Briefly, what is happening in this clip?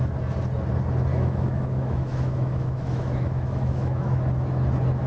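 Cabin sound of a Nova LFS city bus under way: its Cummins ISL straight-six diesel runs through a ZF six-speed automatic, with road rumble. The engine hums steadily.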